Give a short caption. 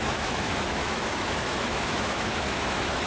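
Steady rushing noise, even across high and low pitches.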